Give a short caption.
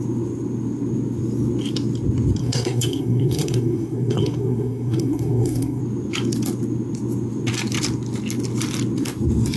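Plastic Lego bricks clicking and ticking as pieces are handled and snapped together, at irregular intervals.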